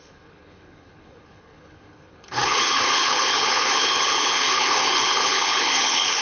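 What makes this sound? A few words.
blender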